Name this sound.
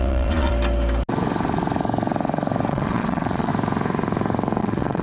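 trench rammer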